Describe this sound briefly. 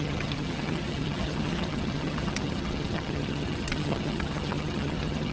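Steady rain hiss with scattered drop-like ticks.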